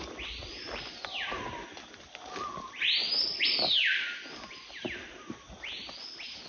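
Three long calls from a forest creature, each rising in pitch, holding, then falling away, about a second apiece. The middle call is the loudest and comes doubled.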